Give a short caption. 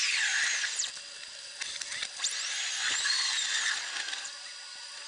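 Tram wheels squealing against curved rails: high-pitched shrieks that waver and glide up and down in several bouts, with quieter rolling between them.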